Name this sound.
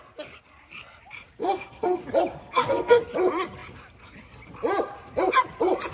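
dog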